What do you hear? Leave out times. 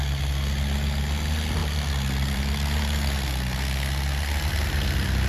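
Diesel farm tractor engines, a Mahindra Arjun 555 and a Massey Ferguson 7250, running steadily and loud at working speed. The two are hitched together with a line, pulling against each other in a tug of war.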